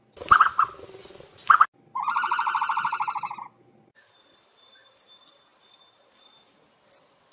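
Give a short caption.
A sequence of bird calls.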